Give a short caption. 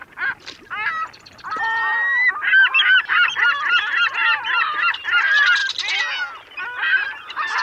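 A flock of birds calling, many overlapping calls at once.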